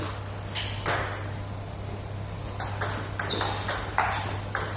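Table tennis balls clicking off bats and tables in rallies, an irregular run of sharp pings that overlaps with play on neighbouring tables.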